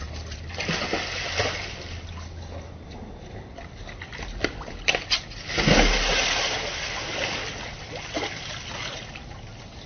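Water splashing and sloshing in a hot tub: a splash about a second in as a puppy falls in, then two sharp knocks and the loudest splash about five and a half seconds in as a man steps into the water, which keeps sloshing around him and then cuts off suddenly near the end.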